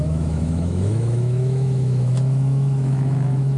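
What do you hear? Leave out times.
A vehicle engine running steadily on a trail, its pitch stepping up and down several times as the revs change.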